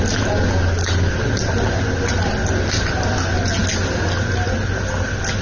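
Close-up eating sounds: wet chewing and lip-smacking clicks at irregular intervals, with the soft squish of rice and curry being mixed by hand, over a low steady hum.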